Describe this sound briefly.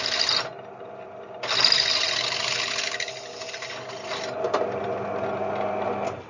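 Bench pillar drill running, its motor giving a steady hum as the bit is fed through a steel bracket to drill a locating hole.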